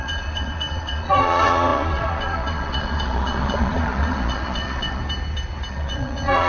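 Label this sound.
train horn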